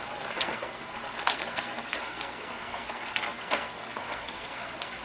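Scattered light ticks and rustling as kittens clamber and claw over a fabric couch and a person's lap.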